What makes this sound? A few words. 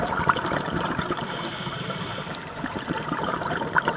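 scuba bubbles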